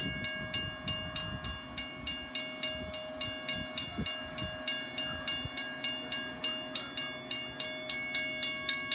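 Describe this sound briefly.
Metra bilevel commuter coaches rumbling slowly along the platform while a railroad crossing warning bell rings in a steady, even rhythm of strikes.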